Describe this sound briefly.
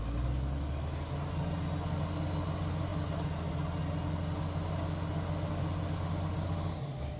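Heavy diesel engines of a bogged Komatsu D85ESS bulldozer and a Sany SY215C excavator recovering it: a steady low running.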